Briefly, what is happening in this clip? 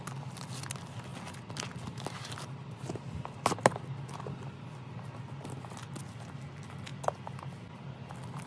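Plastic binder sleeves rustling and crinkling as photocard pages are turned and handled.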